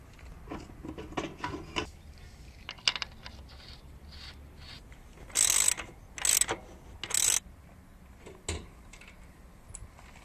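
Hand socket ratchet clicking in three quick bursts as a nut on a motorcycle wheel hub is turned, after a few light metal clinks and knocks.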